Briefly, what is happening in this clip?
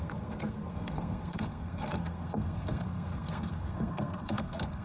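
Scissors snipping through elastic cord netting.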